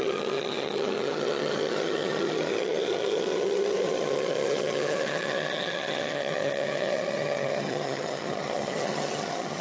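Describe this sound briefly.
Electric commuter trains at a platform, their traction motors whining and rising steadily in pitch as they accelerate away, with wheels rumbling on the rails.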